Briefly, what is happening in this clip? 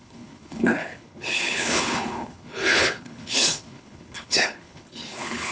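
A man's heavy, effortful breathing while pressing resistance bands overhead.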